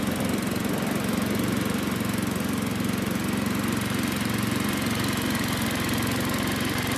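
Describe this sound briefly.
The engine of a 1978 Montgomery Ward 11 hp garden tractor, built by MTD, running steadily while the tractor drives and mows with its 42-inch deck.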